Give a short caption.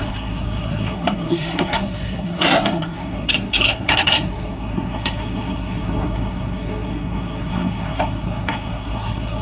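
Diesel engines of a Swaraj tractor and a JCB 3DX backhoe loader running steadily. Over them come scattered knocks and clatter of the backhoe bucket working soil and stones.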